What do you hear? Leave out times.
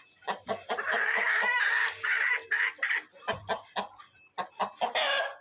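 Chickens clucking in quick, short calls.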